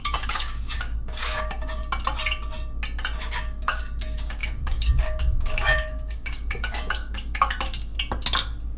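A utensil scraping and knocking against a frying pan as cooked filling is cleared out of it into a plastic tub: many short scrapes and clinks, some with a brief metallic ring.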